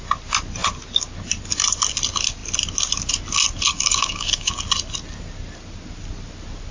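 Small clicks and scratchy ticks of tweezers and fingers working on the small metal and plastic parts of a disassembled Nikon Series E 50mm f/1.8 lens, taking out its brass focus key. The run of clicks lasts about five seconds, then stops, and another click comes near the end.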